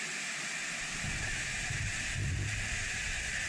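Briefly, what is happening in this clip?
Steady rush of water pouring over a dam spillway and churning the river below.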